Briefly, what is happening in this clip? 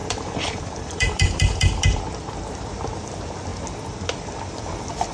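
Pot of chicken and tomato biryani base cooking on high heat with a steady sizzle, while yogurt is spooned into it with scattered light clinks of a utensil.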